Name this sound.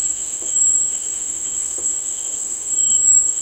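insects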